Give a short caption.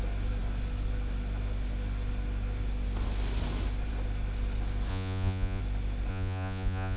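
Pink yarn drawn through a crocheted square with a tapestry needle.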